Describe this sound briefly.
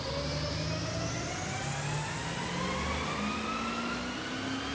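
2016 Audi SQ5's 3.0-litre V6 diesel engine pulling hard on a rolling-road dyno, its pitch climbing steadily through long full-throttle pulls.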